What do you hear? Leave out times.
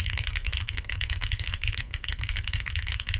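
Rapid typing on a mechanical keyboard.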